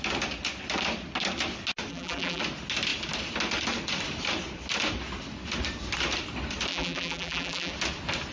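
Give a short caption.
Hailstones pelting a window pane: a dense, irregular clatter of sharp ticks and taps on the glass.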